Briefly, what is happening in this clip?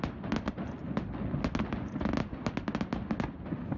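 Dense barrage of aerial firework shells bursting.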